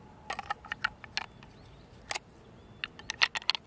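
Irregular small, sharp clicks as a knife and fingers work through the flesh and shell of an opened large pearl mussel, with a quick run of clicks close together near the end.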